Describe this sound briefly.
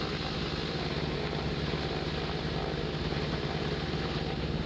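Sparrowhawk gyroplane's engine and propeller running at a steady, even power, heard inside the cockpit as a constant drone.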